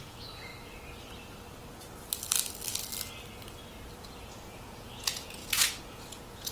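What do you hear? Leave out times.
Crusty homemade wholemeal bread crackling and crunching in short, scattered bursts as it is handled and broken apart by hand.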